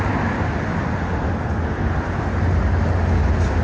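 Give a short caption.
Road traffic.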